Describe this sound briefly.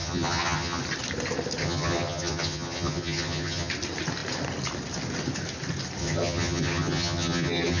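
A group of young pigs grunting and snuffling as they root and eat feed off the pen floor.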